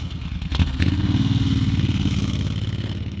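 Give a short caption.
Suzuki Intruder's V-twin engine pulling away.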